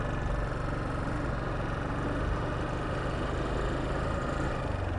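Motorcycle engine running steadily while riding, heard from the rider's helmet: a low, even hum under a constant rush of road noise.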